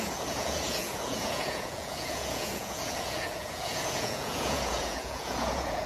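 A Great Western Railway Hitachi Intercity Express Train passing close by at speed: a loud, steady rush of wheel-on-rail and air noise with a regular pulsing clatter, and a deeper rumble swelling near the end.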